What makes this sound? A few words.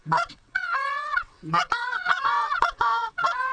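goose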